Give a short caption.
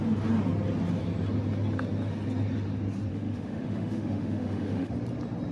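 A motor running steadily, giving a continuous low drone with a hum.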